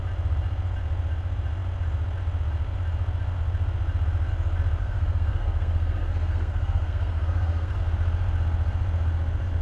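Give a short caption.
Diesel locomotive engine running: a low, steady rumble with a fast pulse.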